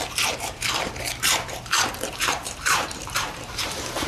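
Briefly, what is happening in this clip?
Dog crunching and chewing dry toasted bread rusks in a run of sharp crunches.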